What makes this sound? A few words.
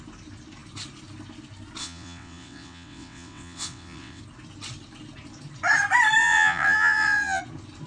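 rooster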